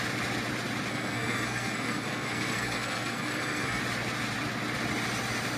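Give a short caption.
Metal lathe running steadily while a home-made ball-turning tool cuts a ball end on brass stock, a steady motor hum under the noise of the cut.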